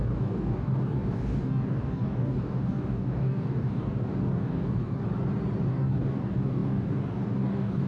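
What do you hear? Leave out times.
New York City Subway R142A train standing in the station with a steady low hum.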